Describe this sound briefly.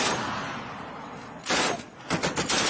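Bursts of automatic machine-gun fire. There are about seven bursts, mostly short.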